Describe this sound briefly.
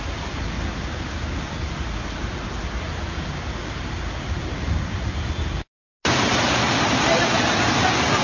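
Steady noise of heavy rain and fast-flowing floodwater recorded on phones, in three short clips with a brief dropout between each.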